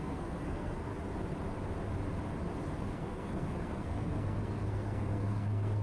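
Steady low hum over a background hiss, growing louder over the last two seconds.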